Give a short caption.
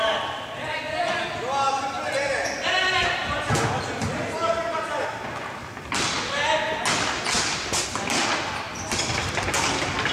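Indoor hockey play in a large hall.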